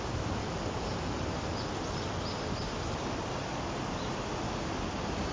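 Steady outdoor background hiss of a riverside, with a few faint, short, high chirps from a small bird, mostly in the first half.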